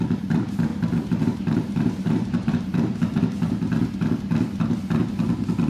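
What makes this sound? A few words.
motorcycle engine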